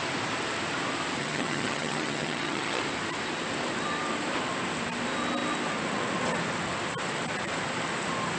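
Heavy rain pouring down on wet pavement, a dense, even hiss.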